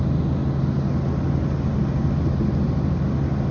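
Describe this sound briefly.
Helicopter engine and rotors running steadily in flight: a constant drone with a strong low hum that holds the same pitch throughout.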